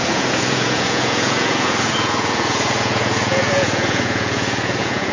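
Small motorcycle engine running steadily at an even pitch, in the constant din of street traffic.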